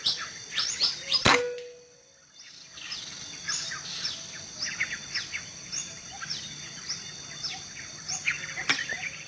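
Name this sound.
air rifle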